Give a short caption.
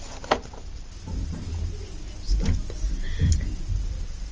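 Handling noises of makeup items and a paper product card: a few sharp clicks and taps spread through.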